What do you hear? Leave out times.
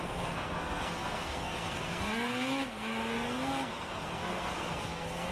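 Polaris Switchback Assault snowmobile's two-stroke engine running under way at a steady pitch, with several throttle surges that rise and fall in pitch.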